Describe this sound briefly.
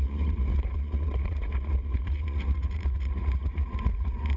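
Wind rumbling on the microphone of an action camera riding along on a bicycle at speed, with frequent small knocks and rattles from the bike jolting over rough ground.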